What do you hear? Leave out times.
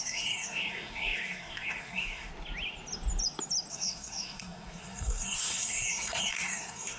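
Songbirds singing faintly: repeated runs of quick slurred notes, some high and some lower, over quiet outdoor background noise.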